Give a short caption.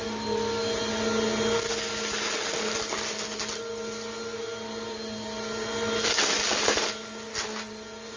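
Bissell PowerForce Compact upright vacuum cleaner running with a steady motor hum.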